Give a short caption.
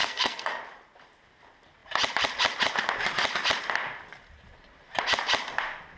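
Airsoft guns firing in rapid automatic bursts.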